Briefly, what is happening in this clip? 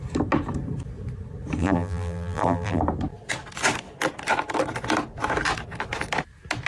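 Light clicks and taps of small toiletries (sample packets, cotton swabs, makeup-remover pads) being set into a clear plastic drawer organizer, with a faint rustle of packaging.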